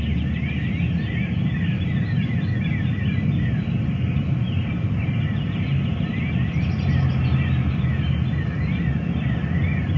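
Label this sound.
birds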